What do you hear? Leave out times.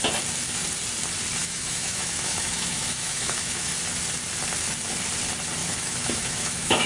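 Snow peas and onions sizzling in a hot wok, the added broth and cooking wine steaming off, while a metal spatula and ladle stir them.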